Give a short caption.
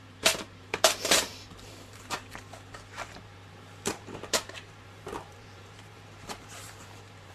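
Hands handling a bundle of 3D-printer wires and a cable sleeve.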